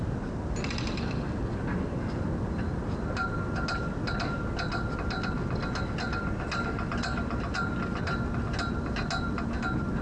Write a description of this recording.
Hungary, Balaton Lake, port, wind